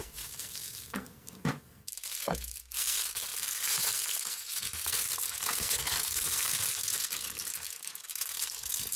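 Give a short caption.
Kitchen food-prep sounds: a few knocks, a long stretch of crackling noise, and a short crinkle of aluminium foil being opened around a cooked steak.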